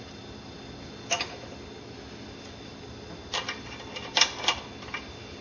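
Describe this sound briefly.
Sharp metal clicks and clinks as rocker arms and their bolts are handled and set down during removal from a 5.9 Cummins 24-valve cylinder head. The clicks come one at a time.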